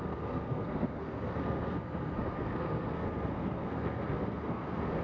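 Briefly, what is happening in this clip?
Nordberg jaw crusher plant running steadily at constant speed.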